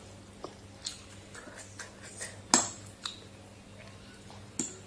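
Close-miked eating sounds: soft, scattered mouth clicks and chewing, with a sharp click about halfway through and another near the end, over a steady low hum.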